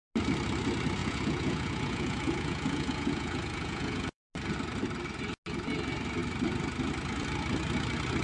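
Dashmesh thresher driven by an Arjun tractor, running steadily while threshing soybean plants: a dense, low engine-and-machine churn. It cuts in abruptly about half a second in, drops out briefly twice, and stops abruptly near the end.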